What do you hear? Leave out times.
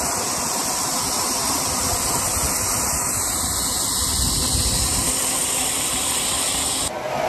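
Steady rush of wind buffeting the microphone as the rider speeds along a zipline cable.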